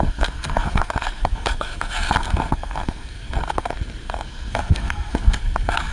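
Newborn puppies nursing: a busy run of small wet clicks and smacks from suckling, with a few short squeaks in the second half.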